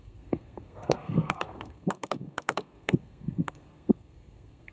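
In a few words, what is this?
typing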